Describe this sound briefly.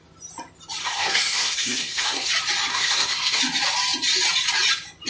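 Caterpillar crawler bulldozer's diesel engine running under load as the machine crawls onto rubble and a broken concrete curb.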